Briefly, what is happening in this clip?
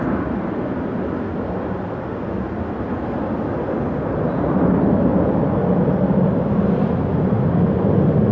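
Boeing 737-400 jet airliner with CFM56-3 turbofan engines climbing away after takeoff, a steady, noisy engine rumble.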